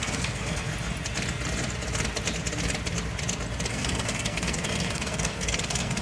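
Modified 1969 Ford Mustang fastback's engine idling with a choppy, steadily pulsing exhaust as the car creeps forward at walking pace.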